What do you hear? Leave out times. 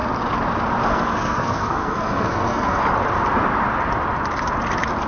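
Steady rushing noise of road traffic on the causeway bridge overhead.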